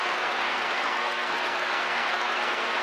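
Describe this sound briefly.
CB radio receiver static: a steady loud hiss with a faint low hum underneath, heard between transmissions.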